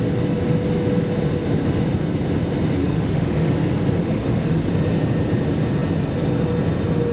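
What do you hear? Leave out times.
Airbus A320 cabin noise on final approach, heard from a window seat over the wing: a steady rush of jet engines and airflow, with a steady engine tone running through it.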